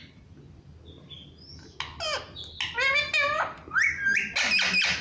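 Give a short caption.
An Indian ringneck parrot calling in two loud bouts of high calls that sweep up and down in pitch.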